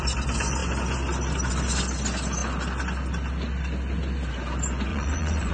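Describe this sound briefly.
Heavy diesel earthmoving machinery running steadily: a low engine drone with scattered clanking.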